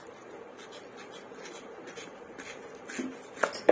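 A raw green mango being cut on a hansiya, a curved floor-mounted blade. The blade scrapes quietly through the firm fruit, and a few sharper clicks and knocks come near the end as the mango is split open.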